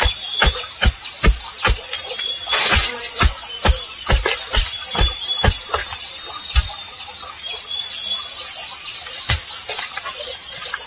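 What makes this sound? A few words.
knocking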